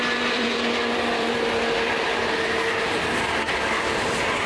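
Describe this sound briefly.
Four Lotarev D-18T turbofans of an Antonov An-124 taxiing past.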